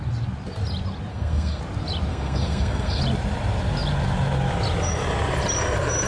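Street traffic background: a low, uneven rumble with a run of light, irregular clicks over it, and a thin high whine that comes in near the end.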